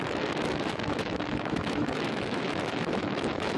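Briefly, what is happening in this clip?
Wind rushing over the microphone along with the rattling and clattering of a fairground ride in motion, a steady noisy rush broken by many quick clicks.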